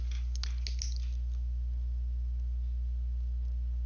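Steady low electrical hum, with a few faint clicks in the first second.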